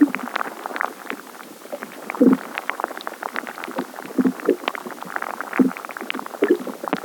hydrophones & stereo microphone